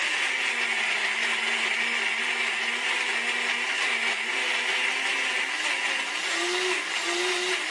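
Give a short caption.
A 1700-watt NutriBullet RX blender motor runs continuously, grinding whole raw almonds with a little oil into meal for almond butter.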